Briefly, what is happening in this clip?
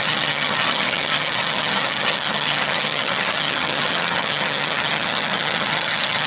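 Several vintage tractor engines idling together.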